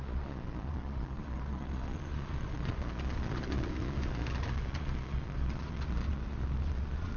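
Road traffic: cars running and passing, a steady low rumble that grows a little louder about three seconds in.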